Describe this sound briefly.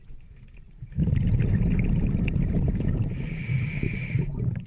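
Scuba diver breathing through a regulator underwater.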